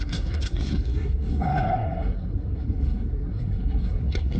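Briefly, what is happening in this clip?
Plastic drink bottle crinkling and crackling as it is handled.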